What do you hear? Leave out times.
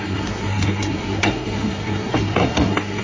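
Small metal clicks and clinks of hand work on a motorcycle's rear brake caliper, spacer and axle being fitted.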